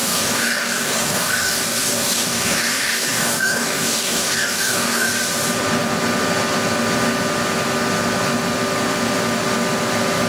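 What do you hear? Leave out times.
DMG Mori Seiki mill-turn machining center running as a coated end mill cuts a slot in a metal workpiece: a steady machine hum with spindle whine tones.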